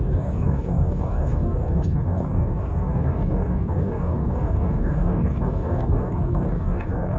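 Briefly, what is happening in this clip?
Steady, low road and engine noise inside a moving car's cabin while it drives along at street speed.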